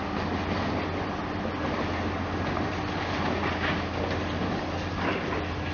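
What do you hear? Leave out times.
Demolition excavator's diesel engine running steadily, with scattered knocks, crunches and clatter as its grab tears into the building's concrete and steel.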